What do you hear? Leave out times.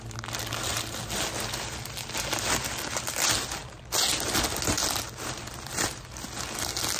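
Packaging crinkling and tearing as a parcel is unpacked by hand.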